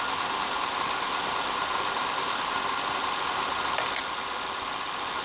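Acer Aspire 5755G laptop's CPU/GPU cooling fan running with a steady whir, a noise the owner found unbearable enough to send the laptop in over. Two quick clicks come about four seconds in.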